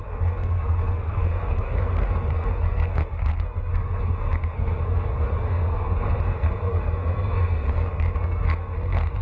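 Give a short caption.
Wind buffeting the microphone of an action camera carried by a road cyclist riding in a racing pack at about 28 mph: a loud, steady low rumble with scattered sharp clicks and knocks from the bike and road.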